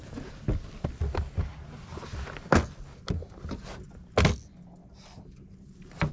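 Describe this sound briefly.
Irregular knocks, thumps and clicks of gear being handled and moved on a fishing boat's deck.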